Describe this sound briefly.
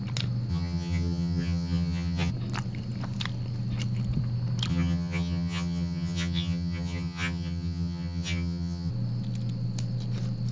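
Close-miked eating sounds: a person chewing mouthfuls of rice with beef rendang and squid, with many short wet smacks and clicks. A steady low hum runs underneath.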